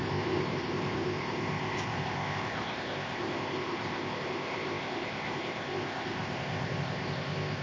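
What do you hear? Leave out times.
Clausing Colchester 8050 geared-head engine lathe running.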